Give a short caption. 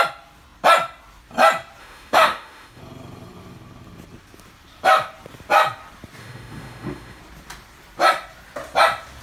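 Small dog barking in bursts.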